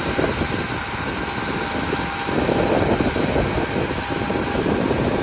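Combine harvesters running while cutting wheat: a steady machine drone, with wind buffeting the microphone.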